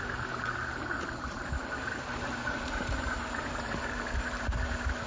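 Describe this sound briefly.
Steady, high insect buzzing from the surrounding woods, with a few short low thumps on the microphone.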